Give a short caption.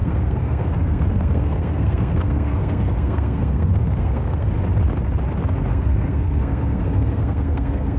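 Steady rumble of wind on the microphone and water along the hull of a small boat under way. A faint hum drops out and returns several times.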